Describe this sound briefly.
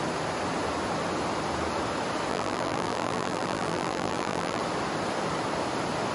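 Rushing water of a fast-flowing river or cascade, a steady even rush.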